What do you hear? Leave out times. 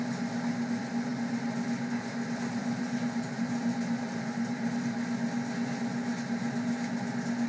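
Steady low mechanical hum with one strong buzzing tone and fainter higher tones, unchanging throughout.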